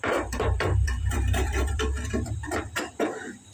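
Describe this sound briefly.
Spatula tapping and scraping against a non-stick frying pan as diced fried potatoes are pressed and patted into a tight cake.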